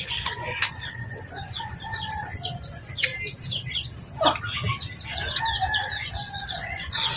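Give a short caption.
Chickens clucking and small birds chirping in quick, scattered calls, over a steady high-pitched drone.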